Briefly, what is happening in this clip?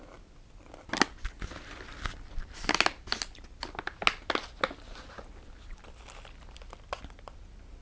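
Crunchy chewing of a granola-style nut snack mix close to the microphone: irregular crunches.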